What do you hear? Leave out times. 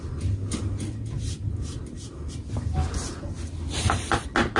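Foam dauber of a paint bottle dabbing and rubbing black paint onto a paper journal page.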